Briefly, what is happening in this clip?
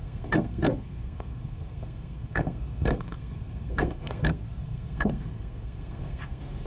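Selection buttons on a Dixie Narco Pepsi HVV vending machine clicking as they are pressed one after another, about nine sharp clicks at uneven intervals, some in quick pairs, while a counter code is keyed in.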